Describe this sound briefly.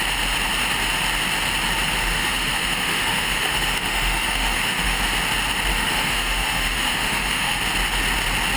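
Steady tyre, wind and engine noise of a car cruising at a constant speed, heard from inside the cabin.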